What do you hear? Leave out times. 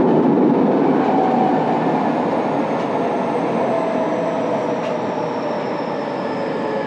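Fukuoka City Subway 2000N series train with a Hitachi SiC VVVF inverter, heard from inside the car as it slows. The wheel and running noise eases, and the motor and inverter tones slide steadily down in pitch under braking.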